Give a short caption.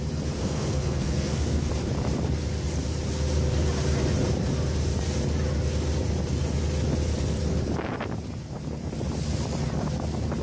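Engine of a motorized outrigger ferry boat droning steadily underway, with wind buffeting the microphone and water splashing against the hull and outrigger.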